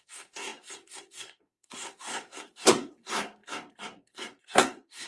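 Cordless drill/driver running screws back into a refrigerator's sheet-metal access cover: a rhythmic rasping about five strokes a second, with a short break and two louder sharp clicks about two and a half and four and a half seconds in.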